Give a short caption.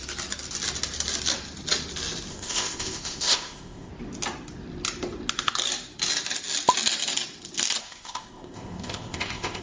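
Protective plastic film being peeled off a flat-screen TV's screen, crackling and crinkling in an irregular run of clicks.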